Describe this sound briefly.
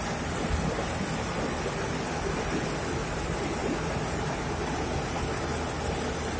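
Flour-mill machinery running: electric motors and belt-driven machines, the bran cutter among them, making a steady, even mechanical noise that holds at one level throughout.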